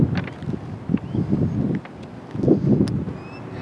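Irregular soft footsteps on asphalt, with wind buffeting the microphone.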